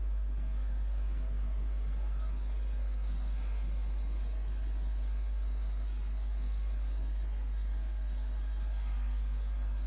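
Favretto MC 2T 400 CNC grinding machine running: a steady low hum, with a thin high-pitched whine setting in about two seconds in and holding steady.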